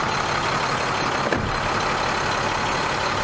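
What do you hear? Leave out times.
International DT466 inline-six diesel of a 2006 International 4400 truck idling steadily.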